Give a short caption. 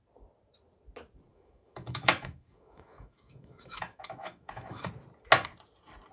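Metal hand tools being picked through and handled on a workbench: irregular clicks, clinks and knocks.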